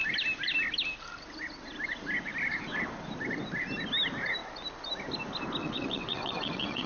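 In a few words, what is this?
songbird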